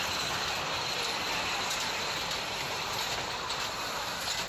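Miniature park ride-on train running past on its narrow track, a steady rolling rumble with a few sharp wheel clicks, most of them near the end.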